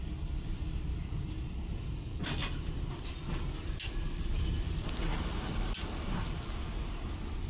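ChS4t electric locomotive heard from inside its cab while rolling slowly: a steady low rumble, with three sharp knocks in the middle, the last the loudest.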